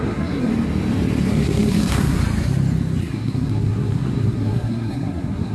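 Steady road traffic rumble, swelling louder about one and a half seconds in.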